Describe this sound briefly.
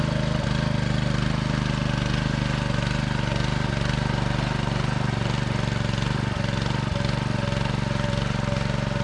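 Small engine running steadily.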